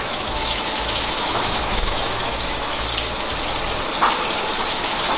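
Steady hiss of food cooking in pans on a gas stove, with a few light clinks of a metal utensil.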